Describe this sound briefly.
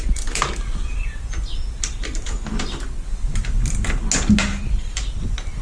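Irregular clicks and knocks of screws, tools and parts being handled on a three-cylinder engine's plastic rocker cover during teardown, over a steady low rumble.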